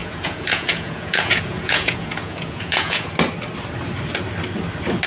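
Sheets of photocopy paper being flipped and collated by hand: crisp paper snaps and rustles, about seven of them at irregular intervals, over a steady low hum.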